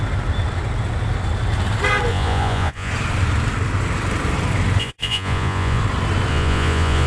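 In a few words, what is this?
traffic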